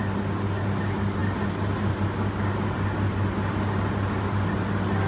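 Commercial tumble dryers running: a steady low hum.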